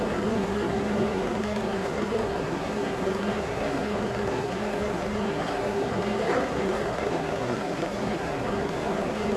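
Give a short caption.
Melag Vacuclav 31B autoclave running during its test cycle: a steady machine hum made of several steady tones.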